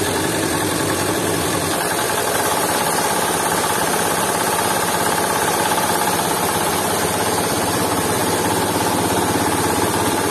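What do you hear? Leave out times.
Jiangdong 8 hp single-cylinder diesel engine running steadily, driving a coffee grinder that is hulling dried coffee cherries.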